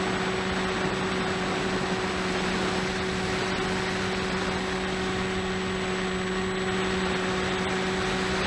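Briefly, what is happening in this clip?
Model aircraft's motor and propeller running steadily, heard from the camera on board: a steady hum over rushing wind noise.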